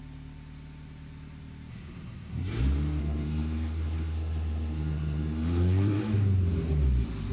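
Turbocharged Honda Accord engine idling steadily, then revved up from about two and a half seconds in, swinging up and down and dropping back before climbing again near the end. It is running with the charge pipe off, on its first run after a new clutch was fitted.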